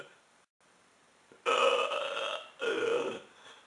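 A person's voice making two loud, drawn-out sounds that are not words: the first, about a second long, comes near the middle, and a shorter second one follows just after.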